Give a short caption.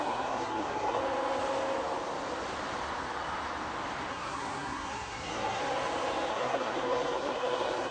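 Horn of a distant, approaching CSX GE AC4400CW freight locomotive, two long blasts.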